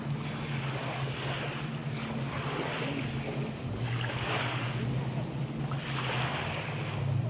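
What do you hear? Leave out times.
Small waves washing up onto the sand close by, each wash a soft rush of surf and several in a row.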